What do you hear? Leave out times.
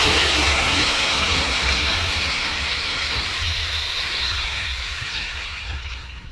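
Angle grinder cutting through the steel of a Land Rover Series 3 chassis dumb iron, with a loud, steady cutting noise.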